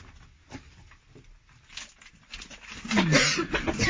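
A man's loud, rough, animal-like vocal outburst lasting about a second, near the end, preceded by a few faint knocks.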